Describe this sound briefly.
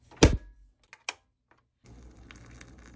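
Clip-on lapel microphone being handled at the collar.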